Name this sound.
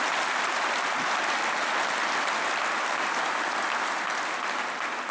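applause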